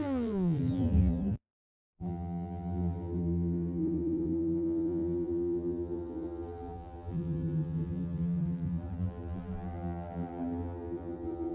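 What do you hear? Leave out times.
Sport motorcycle engine heard from on the bike, its pitch rising and falling with the throttle while riding.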